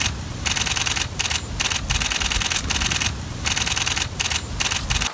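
Camera shutter firing in rapid bursts, runs of fast clicks broken by short pauses, stopping abruptly near the end.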